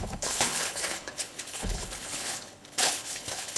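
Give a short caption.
Aluminium foil crinkling and rustling in irregular bursts as it is peeled open from around a wrapped chicken shawarma.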